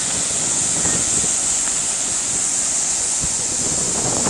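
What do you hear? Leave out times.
White-water cascade of a mountain river rushing steadily into a deep gorge pool.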